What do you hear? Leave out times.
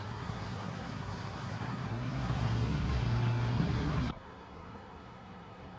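City road traffic.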